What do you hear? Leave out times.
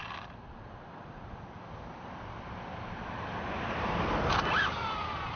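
Twin-motor Arrma Felony RC car driving slowly on tarmac, its motors and drivetrain whining. The whine falls in pitch.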